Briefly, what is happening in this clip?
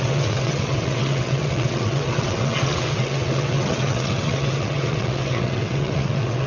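Wooden spatula stirring meat and thick sauce in an aluminium pot, with scattered light knocks and scrapes against the pot. A steady low hum runs underneath throughout.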